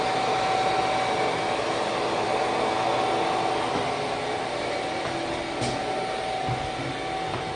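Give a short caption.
Steady fan whir of a UV-LED flatbed printer running idle, with one steady high tone over the hiss.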